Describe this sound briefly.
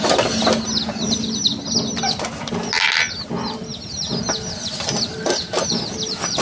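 Domestic chickens calling.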